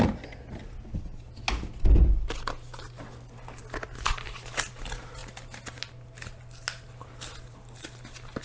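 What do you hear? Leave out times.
Hand-handling noises: packaging torn and crinkled, with scattered clicks and knocks and a few louder thumps.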